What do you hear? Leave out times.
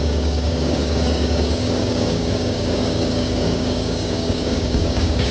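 Steady drone of a light aircraft's engine and propeller in flight, a constant hum with a hiss of rushing air.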